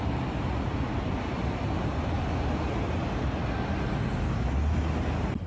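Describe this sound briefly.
Steady street noise of city traffic mixed with wind on the microphone, with a fluctuating low rumble.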